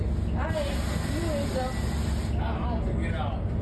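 Voices talking over the steady low rumble of a city bus's idling engine, heard from inside the bus. A high hiss runs for about two seconds starting about a second in.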